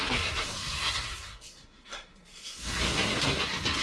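Curved sliding shower door rolling and rubbing along its track, pushed one way for about a second and a half, then back again from about three seconds in, ending in a knock as it shuts.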